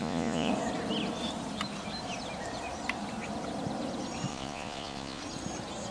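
A Welsh cross gelding cantering on grass, its hoofbeats soft and muffled, with a few faint sharp knocks.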